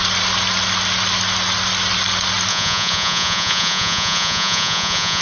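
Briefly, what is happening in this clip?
Steady rain falling on broad leaves: an even hiss with scattered drops ticking.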